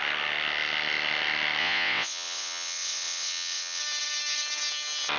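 Milwaukee M18 Fuel impact driver hammering a 6-inch lag bolt into a log, its impact mechanism rattling steadily under load. The sound turns abruptly brighter and harsher about two seconds in and switches back near the end.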